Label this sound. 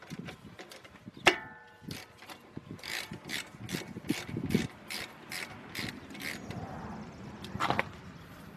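ratchet wrench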